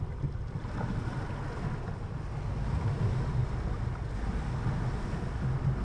Altea, Alicante, España - Ventana del Bunker
Grabación metiendo los micros dentro de la tronera del bunker. El acceso al búnker está imposible por estar colmatado
Altea, Alicante, Spain, 29 April 2015, 13:00